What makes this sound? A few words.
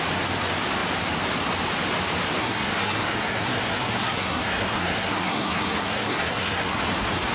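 weir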